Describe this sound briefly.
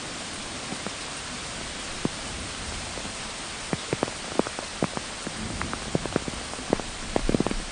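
Steady heavy rain falling.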